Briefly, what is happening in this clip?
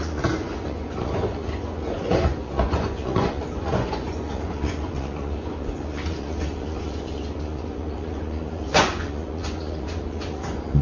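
Hands working inside the cavity of a raw whole chicken, soft wet handling noises of pulling out the giblets, over a steady low hum.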